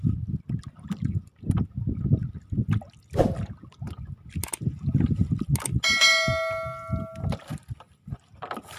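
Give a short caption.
Water splashing and wind rumbling on the microphone as a gill net is hauled by hand into a small boat, with sharp knocks of net and floats against the hull.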